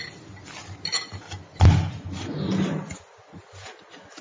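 Hands kneading wheat-flour dough in a glass bowl: soft rubbing and pressing with small clicks, and one sharp knock about two seconds in. The sound falls away after about three seconds.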